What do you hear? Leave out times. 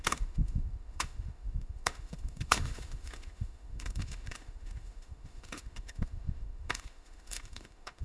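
Axe chopping firewood.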